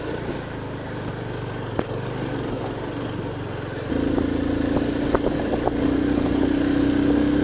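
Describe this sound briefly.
Motorcycle engine running while riding over a rough, bumpy dirt road, with scattered knocks and rattles from the uneven surface.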